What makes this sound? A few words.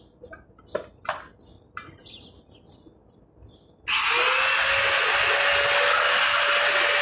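angle grinder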